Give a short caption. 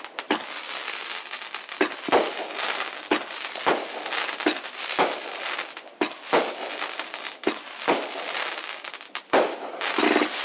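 Aerial fireworks bursting one after another, with high whistling glides between the first several bangs.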